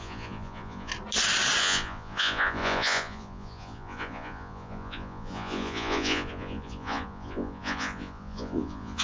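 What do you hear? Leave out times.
Eating a flaky sausage roll, with chewing, and handling noises.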